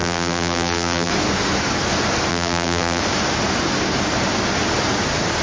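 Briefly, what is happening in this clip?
Water pouring through a fish ladder's weir slot and crashing into churning whitewater below: a loud, steady rush.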